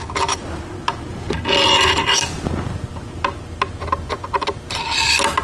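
Steel parts scraping and clicking inside a Ford Toploader 4-speed transmission's cast-iron case as the 1-2 shift rail is worked in: scattered light clicks, with a spell of scraping about one and a half seconds in and another near the end.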